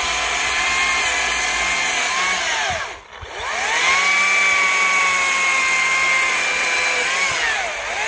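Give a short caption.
Makita DUC254 cordless electric chainsaw running in long bursts: a steady motor whine whose pitch sags and picks back up as the chain cuts through branches.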